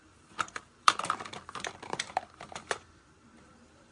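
A quick run of small clicks and taps, a dozen or so between about half a second and three seconds in, from hands rummaging among plastic makeup items in a wire-mesh organizer basket close to the microphone.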